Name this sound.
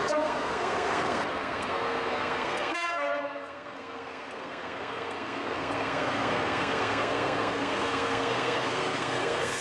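freight train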